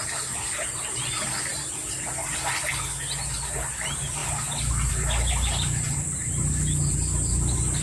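Newly hatched king quail chicks peeping faintly in short high chirps, with a low rumble that comes in louder about halfway through.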